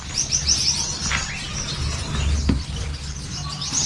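Gouldian finches chirping in quick runs of short, high calls, about a second in and again near the end, over a steady low hum.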